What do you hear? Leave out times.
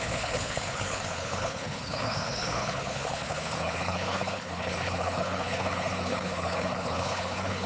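Engine of an old military-style off-road truck running hard as it climbs a muddy trail.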